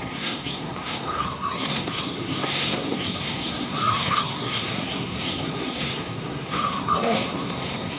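Outdoor bird calls. One bird repeats a short call about every three seconds, and quick faint high chirps run through the first half, over a steady background of high hissing pulses about twice a second.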